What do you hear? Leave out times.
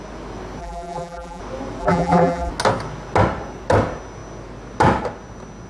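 A clear plastic cup and other small items knocked and set down on a tabletop.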